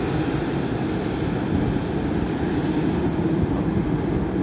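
Airbus A330-300 airliner on final approach, its jet engines giving a steady rushing rumble as it flies low away from the listener.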